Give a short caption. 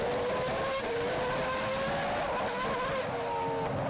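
Red Bull Formula One car's engine revving hard, its pitch rising and falling again and again as the car spins its rear wheels on wet tarmac. A hiss of spray and tyres sits under the engine note.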